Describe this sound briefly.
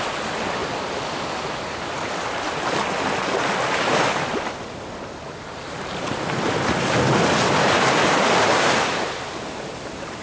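Sea water washing and splashing around a camera held at the surface of the open sea, with wind on the microphone.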